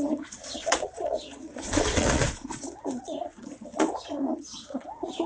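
Domestic pigeons cooing inside a loft, several birds' calls overlapping, with a short rush of noise about two seconds in.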